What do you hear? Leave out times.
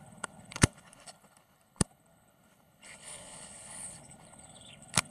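Lure-fishing with a casting rod and reel: line whirs off the reel in two brief rushes, with a few sharp clicks. A steady high-pitched insect drone runs underneath.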